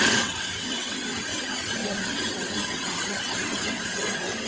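Anex electric chopper's motor running steadily, whirring as it chops and mixes beef mince for seekh kabab. The sound drops in level about half a second in, then holds even.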